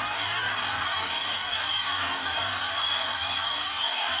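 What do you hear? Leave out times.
A quadcopter's electric motors and propellers run with a steady whine, heard from a camera mounted on the drone, over a rush of air. The pitch wavers slightly as the motors change speed while it flies.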